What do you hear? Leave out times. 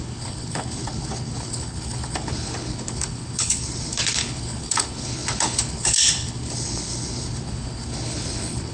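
Irregular clicks and light metallic clinks of a screwdriver working screws out of a laser printer's sheet-metal side frame.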